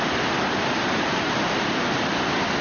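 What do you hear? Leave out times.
Steady, loud rush of the Chaudière Falls and the whitewater rapids below them, a dense even roar of falling and churning river water.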